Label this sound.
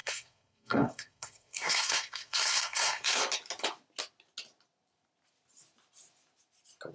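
card pack wrapper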